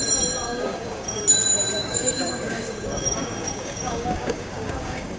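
Busy street-market ambience of many background voices, with a bicycle bell ringing: one ring fading out at the start and a second ring about one and a half seconds in, each leaving a lingering tone.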